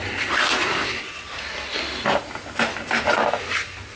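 Tools being handled in a toolkit: a series of sharp clicks and clatters, several close together in the middle and one more near the end.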